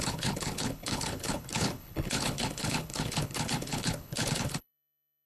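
Typewriter keys being struck in a rapid run of clicks, with a short pause about halfway through, cutting off suddenly near the end.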